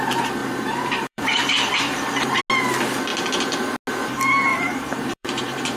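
Domestic cat making a string of short meows, the loudest about one and a half seconds in. The sound cuts out briefly about every second and a half.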